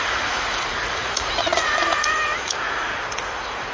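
A grey-and-white kitten meowing once, a single drawn-out call about a second long starting about one and a half seconds in. It is framed by two sharp clicks, one just before the call and one just after it.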